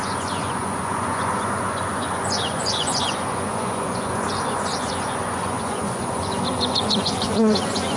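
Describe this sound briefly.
Honeybee swarm clustered on a tree limb, humming steadily as a resting swarm.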